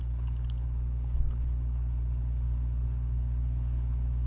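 Steady low electrical mains hum, with a single brief low thump about one and a half seconds in.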